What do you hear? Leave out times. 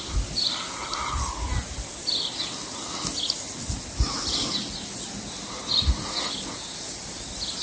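Small birds chirping, short high calls scattered throughout over a faint steady rural background, with a few low bumps on the microphone.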